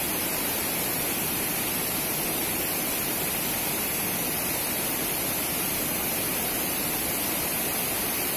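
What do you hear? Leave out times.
Fourteen Falls on the Athi River in flood: the waterfall and the muddy rapids below it make a loud, steady rush of water with no let-up.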